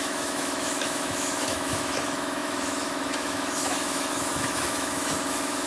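A steady mechanical drone from an engine or motor running at an even speed, with a few light knocks of sheet metal being handled.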